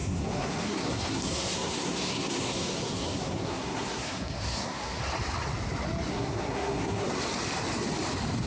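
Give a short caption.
Sea waves washing and breaking over rocks along a rocky shore, a continuous surf hiss that swells now and then, with wind buffeting the microphone.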